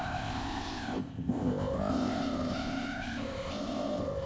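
Brushless motors and propellers of a 5-inch FPV racing quadcopter whining, heard from its onboard GoPro, the pitch gliding up and down with the throttle. About a second in, the throttle is chopped: the whine drops sharply in pitch and fades briefly, then climbs back as power returns. A shorter dip in pitch follows near the middle.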